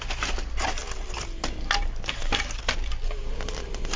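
Wood fire crackling, with dense, irregular snaps and pops as the burning logs throw sparks.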